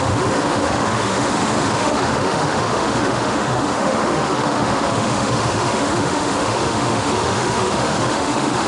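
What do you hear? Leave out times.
Water rushing steadily along a small drainage ditch, a continuous even noise.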